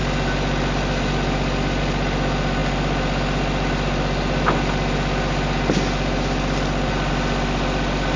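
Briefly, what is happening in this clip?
Compact tractor's engine running steadily near idle.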